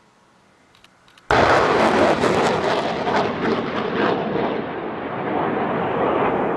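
Explosive detonation: a sudden loud blast about one and a half seconds in, followed by a long noisy rush that slowly fades over the following seconds.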